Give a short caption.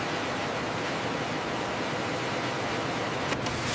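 Steady, even hiss of hangar background noise.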